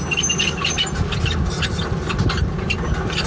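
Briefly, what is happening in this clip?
Volvo long-reach excavator at work on a soil slope: the diesel engine runs under load while the machine gives off repeated high-pitched metal squeals and sharp clicking and knocking.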